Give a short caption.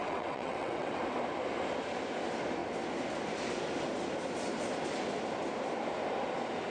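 Electric multiple unit set of EN71 and EN57 cars passing through an underground station platform, with a steady rumble and echo under the platform roof.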